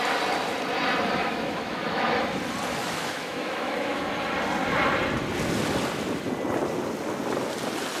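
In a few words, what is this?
airplane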